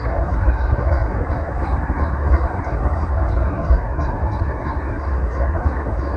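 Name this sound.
songbird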